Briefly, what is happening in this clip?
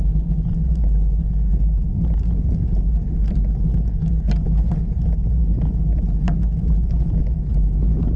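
Steady low rumble of a bicycle riding over a rough, gravelly road, heard through a camera mounted on the bike, with scattered small clicks and rattles.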